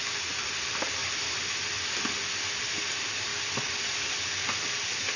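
Rice with carrots and peas sizzling as it is poured onto a hot, oiled Blackstone flat-top griddle: a steady hiss with a few faint ticks.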